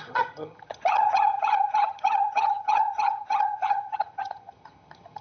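A man laughing hard in a long, high-pitched run of rapid 'ha' pulses, about three a second, tailing off about four and a half seconds in.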